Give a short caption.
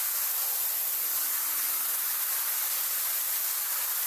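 Pressure-washer wand jetting water onto a soaked rug: a steady hiss of spray.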